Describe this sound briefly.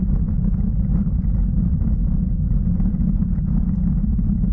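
Steady wind rush and road noise on a bicycle-mounted action camera while riding, loud and low.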